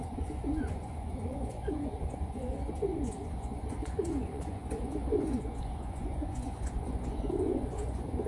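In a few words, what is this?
corella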